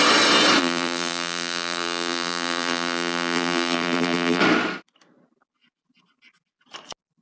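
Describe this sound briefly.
Disc sander running with a wooden block pressed against the abrasive disc, grinding the wood down.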